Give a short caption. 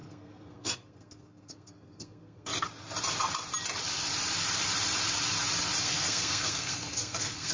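Wet spice paste hitting hot oil in a kadhai.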